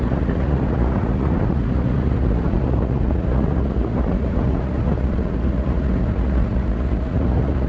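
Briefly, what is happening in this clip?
Honda CBR500R's parallel-twin engine running at steady highway cruising speed, its note drifting slightly up and down, under heavy wind noise on the microphone.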